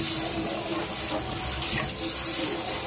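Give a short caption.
Milk being poured into a hot kadai of ghee-roasted vermicelli, hissing and splashing as it meets the hot pan while a wooden spoon stirs.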